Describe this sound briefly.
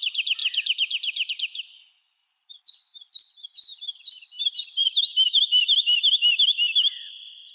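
Woodlark singing.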